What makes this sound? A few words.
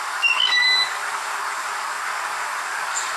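blue jay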